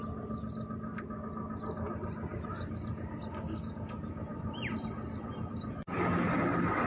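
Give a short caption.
Steady outdoor background hum with a constant high whine and a few faint chirps.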